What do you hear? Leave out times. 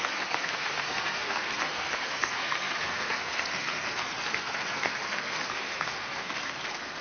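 Concert audience applauding at the close of an orchestral piece.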